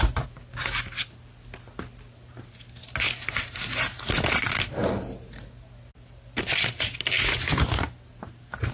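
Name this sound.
paper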